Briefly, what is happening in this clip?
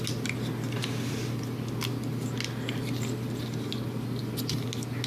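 Scattered small clicks and taps of a plastic Transformers Earthrise Pounce figure's joints and parts as it is turned and transformed by hand, over a faint steady hum.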